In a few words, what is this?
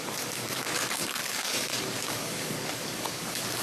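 plastic bag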